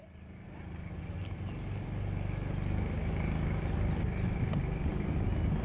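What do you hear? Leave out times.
Motor scooter engine running steadily under way, with wind and road noise.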